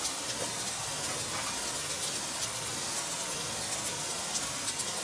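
Wild mushrooms cooking in butter and cream in a frying pan, giving a steady sizzle. A single sharp click about a third of half a second in, the chopsticks against the pan.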